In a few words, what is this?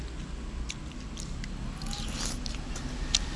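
rumble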